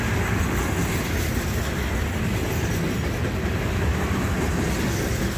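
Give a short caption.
Freight cars of a trash train rolling past: a steady rumble of steel wheels on rail with a clickety-clack of wheels over rail joints.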